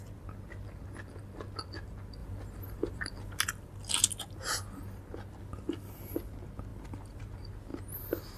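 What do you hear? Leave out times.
A person chewing and biting food, with short, irregular clicks scattered throughout, over a low steady hum.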